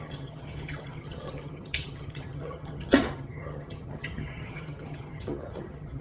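Wet eating sounds of people eating rice with their hands from brass plates: scattered small smacks and clicks of chewing, finger-licking and rice being mixed by hand, with one louder smack about three seconds in.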